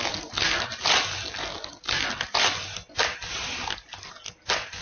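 Trading card packs and cards being handled: irregular crinkling and rustling of foil pack wrappers and cards as packs are opened and sorted.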